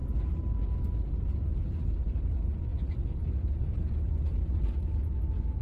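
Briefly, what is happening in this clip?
Cabin noise of an Airbus A350-900 during the landing: a steady low rumble.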